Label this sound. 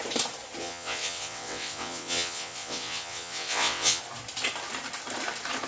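frying egg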